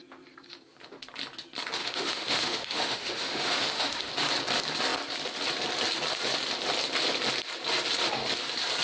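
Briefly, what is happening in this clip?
A plastic bag of oyster mushroom grain spawn being squeezed and kneaded by hand: the plastic crinkles and the grains crackle and rustle as the matted, grown-together block is broken back into loose grain for spawning.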